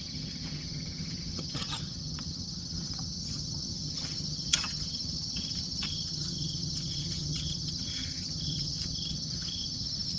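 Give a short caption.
Steady, high-pitched chorus of insects chirring in the woods.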